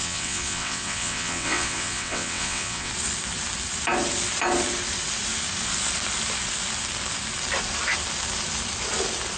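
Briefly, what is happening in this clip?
Curly dock stalks sizzling in butter on a hot flat-top griddle.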